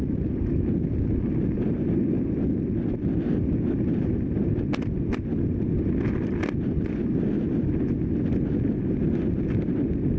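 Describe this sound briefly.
Steady wind rumble on the microphone of a camera riding on a road bicycle at racing speed, mixed with tyre and road noise, with a few sharp ticks scattered through it.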